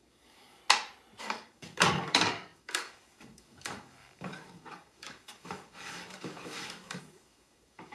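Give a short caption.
Light knocks and clicks of hand tools being handled on a wooden board, several in quick succession.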